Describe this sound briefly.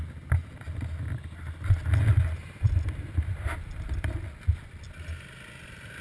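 Rumbling buffeting and knocks from a jostled helmet-mounted action camera.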